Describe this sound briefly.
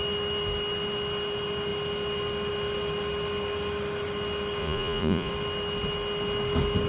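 Bee vacuum running steadily with a constant whine while its hose sucks honey bees off the comb in a ceiling cavity.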